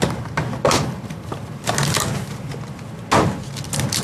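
Cardboard card box and a foil trading-card pack being handled, heard as a few scattered sharp taps and rustles, the loudest about three seconds in. Smaller crackles of the foil wrapper follow near the end.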